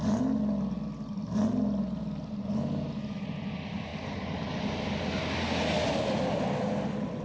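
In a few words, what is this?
traffic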